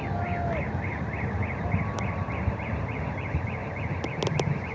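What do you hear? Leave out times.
Distant fireworks going off.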